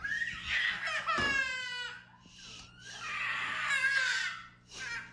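Toddler crying and screaming in a tussle over a toy, in three bouts with a falling wail in the middle; the caption mocks it as overacted.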